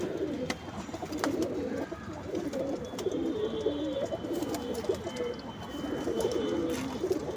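Domestic pigeons cooing in a wire-mesh loft: continuous low, wavering coos that overlap one another, with a few light clicks among them.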